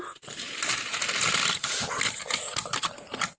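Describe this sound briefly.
Irregular plastic clicking and rattling of a toy train and its plastic track.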